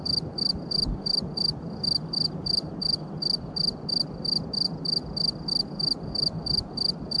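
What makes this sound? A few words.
cricket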